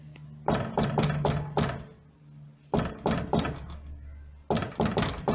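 Rapid knocking in three quick runs of four or five knocks each, over a low steady hum.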